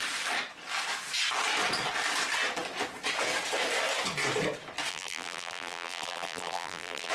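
Latex modelling balloon squeaking and rubbing as it is handled and pinch-twisted, locking a cluster of three small bubbles together. The squeaking comes in several stretches with short breaks.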